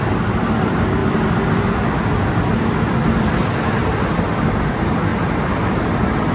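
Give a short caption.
MTR K-train electric multiple unit pulling out of an underground station.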